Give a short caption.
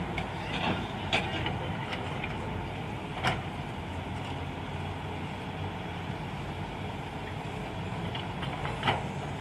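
Diesel engines of Cat 320C hydraulic excavators and dump trucks running steadily, with scattered clanks and thuds as soil and rocks are dropped from the bucket into a truck's steel bed.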